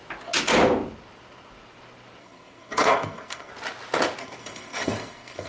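Interior door pulled shut by its freshly adjusted spring-loaded hinge, closing with a sharp double knock and bang about half a second in. About three seconds in the latch clicks as the door is opened again, followed by a few lighter knocks.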